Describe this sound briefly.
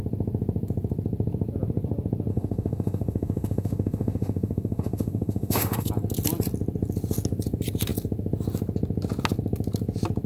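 A steady low engine drone.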